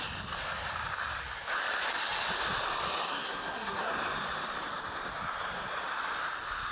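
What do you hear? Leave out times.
Skis hissing and scraping over firm snow that has not yet softened, on a downhill ski-touring run, with wind rumbling on the microphone.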